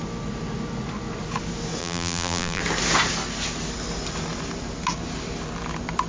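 Steady low hum of a powered-on Alma Harmony laser console running, with a soft rustle about two and a half seconds in and two small clicks later on.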